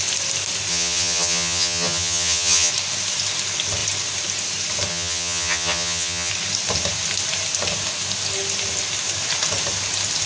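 Chopped onion sizzling as it sautés in hot olive oil in a pan: a steady high hiss with scattered small pops and crackles.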